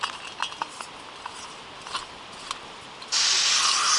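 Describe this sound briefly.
Light metallic clinks and taps of a backpacking cook kit being handled as a small titanium canister stove is taken out and screwed onto a gas canister.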